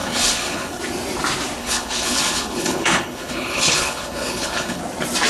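Handling noise as a bathroom door is opened and a shower curtain pulled aside: soft rustles and knocks, with one sharp click a little over two and a half seconds in.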